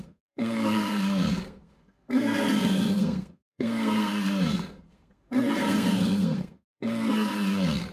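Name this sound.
animal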